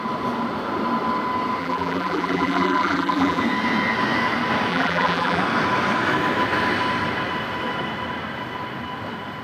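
Passenger coaches of an Indian Railways express train rolling past a platform as the train arrives, a continuous rumble of wheels and running gear with a thin, steady high squeal through it. It swells to its loudest in the middle and eases toward the end.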